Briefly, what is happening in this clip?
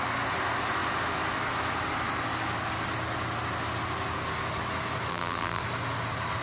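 Agriunion cab rice combine harvester at work, its engine and machinery running steadily with a constant loud mechanical noise.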